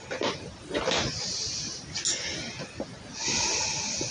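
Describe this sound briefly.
Plastic parts of a toy helicopter model being handled and fitted together: a few sharp clicks and knocks.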